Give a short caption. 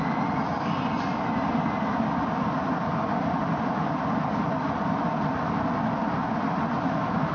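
Hakone Tozan Railway train running slowly into the platform, heard from inside the cab: a steady hum and running noise.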